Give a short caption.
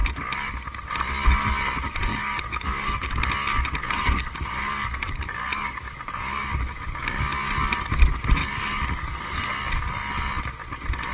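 Dirt bike engine running at steady speed while riding a rough trail, with irregular low thumps from bumps and wind on the bike-mounted camera.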